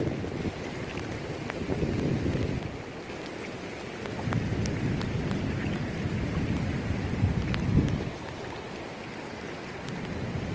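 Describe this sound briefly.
Heavy thunderstorm rain falling steadily on a flooded asphalt parking lot, with a few sharp ticks.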